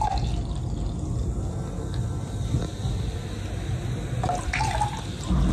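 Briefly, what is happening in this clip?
Sprite soft drink being poured, the sound of liquid filling a container.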